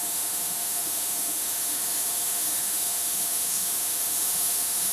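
Steady, faint hiss of oil heating in a steel kadai with mustard seeds and urad dal in it, before the seeds start to splutter, over a steady low hum.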